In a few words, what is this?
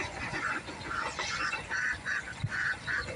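duck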